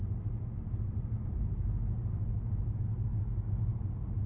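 Steady low rumble of a car's engine and tyres, heard from inside the moving car.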